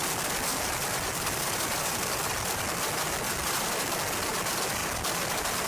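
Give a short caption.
Dense, continuous barrage of firecrackers from a Kerala vedikettu fireworks display, the bangs running together into one loud, unbroken roar.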